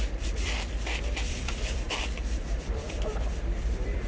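Outdoor ambience: a steady low rumble, a few sharp clicks in the first half, and faint distant bird calls about three seconds in.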